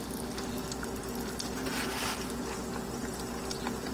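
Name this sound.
spatula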